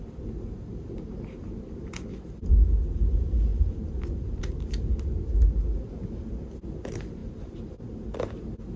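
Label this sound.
sneeze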